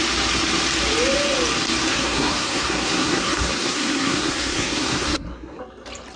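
A skillet of ground beef, vegetables and elbow macaroni sizzling steadily as water is poured in from a glass jar. The hiss cuts off abruptly about four and a half seconds in, leaving only faint sound.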